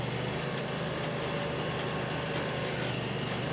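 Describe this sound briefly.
Small gas engine of a log splitter running steadily while logs are split.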